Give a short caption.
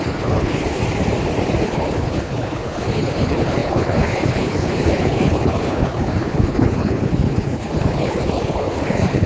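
Gentle surf on a sandy beach: small waves breaking and washing up the shore.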